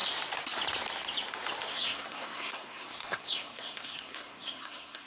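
Small birds chirping and calling, many short chirps over each other, with scattered sharp clicks.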